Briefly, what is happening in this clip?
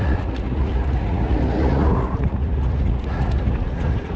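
Wind buffeting the microphone of a camera on a bicycle being ridden at speed. Small clicks and rattles run throughout.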